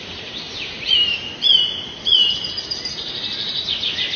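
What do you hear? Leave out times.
Songbirds singing in woodland.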